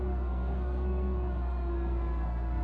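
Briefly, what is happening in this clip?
Oliver 77 tractor's six-cylinder engine running under load as it pulls a plow through the soil.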